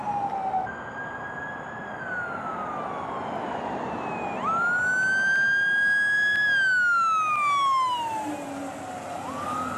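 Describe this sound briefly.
Emergency-vehicle siren on a wail: each sweep climbs quickly, holds high.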